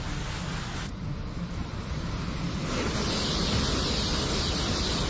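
Steady, loud rushing noise like wind or surf. It changes abruptly about half a second in, then grows louder and hissier from about two and a half seconds in until near the end, where it cuts off.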